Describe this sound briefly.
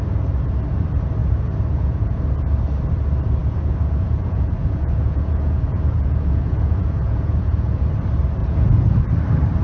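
Steady low rumble of road and engine noise heard from inside a car cabin while driving at freeway speed.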